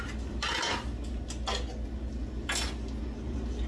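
A spoon stirring and scraping chopped onions and garlic in a pot: four short scrapes, the loudest just under a second in.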